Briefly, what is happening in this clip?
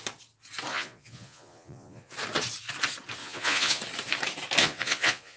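Sheet of origami paper rustling and crinkling as it is folded into a cupboard fold and creased flat by hand, fingers sweeping along the folds in many short, irregular strokes.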